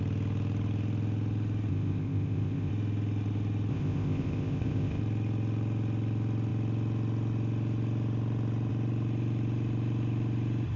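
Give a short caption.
Harley-Davidson Sportster Iron 883's air-cooled V-twin running while the bike is ridden.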